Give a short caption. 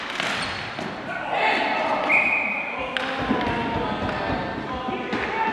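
Ball hockey play in an echoing gym: sharp clacks and thumps of sticks and the ball on the hardwood floor and walls, with players' voices in the background.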